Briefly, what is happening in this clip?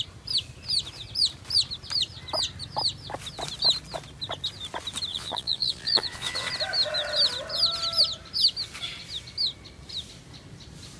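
Baby chicks peeping.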